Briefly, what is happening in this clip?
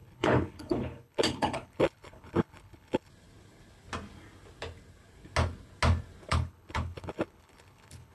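Wooden spoon knocking against a frying pan as stir-fried squid and vegetables are stirred.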